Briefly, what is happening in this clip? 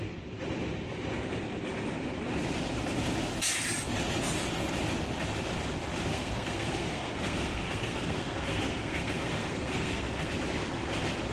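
Passenger train hauled by a WAP-7 electric locomotive running over a steel girder bridge.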